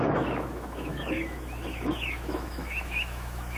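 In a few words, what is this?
birds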